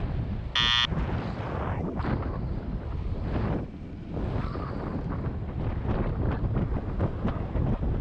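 Wind buffeting the microphone of a cyclist's action camera while riding, a steady low rushing. About half a second in, a short high-pitched beep or ring sounds once.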